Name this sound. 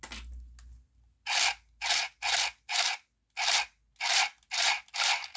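sewing machine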